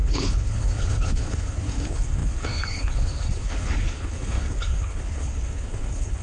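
Steady low wind rumble on the microphone, with a few faint, short high chirps and whistles from bald eagles scattered through it.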